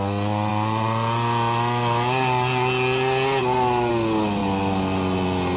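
Onboard sound of a Ducati Desmosedici MotoGP bike's V4 engine, its note rising slightly and then falling away over the last few seconds. The revs are dropping as the bike loses speed and goes down in a crash.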